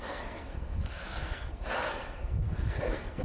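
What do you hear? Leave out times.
A man breathing hard and fast, a run of heavy breaths in and out.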